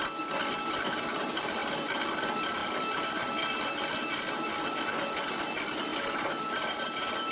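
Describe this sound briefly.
Heavy wood lathe spinning a large log while a hand-held turning tool cuts its surface: a rapid rattling chatter of steel on wood with a high rasp, over a steady thin machine whine.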